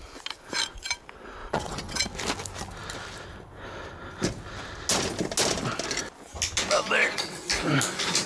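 Steel rebar being handled, with repeated sharp metallic clinks and knocks as the bars strike one another.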